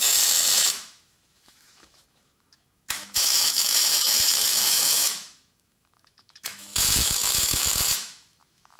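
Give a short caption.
Wire-feed (MIG) welder arc crackling as it lays short welds on steel square tubing.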